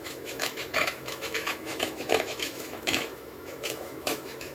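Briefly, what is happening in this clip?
Scissors snipping through paper in a run of short, faint, irregular cuts, with paper rustling between them.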